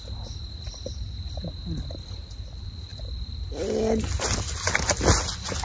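A faint, steady, high insect drone, cricket-like, over a quiet wooded background. It stops about three and a half seconds in and gives way to rustling and footsteps on dry leaf litter.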